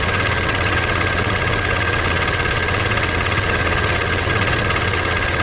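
Steady, unchanging mechanical hum with a fine rapid flutter, with no race-car engine sound in it: the Standard 8 film has no sound track of its own.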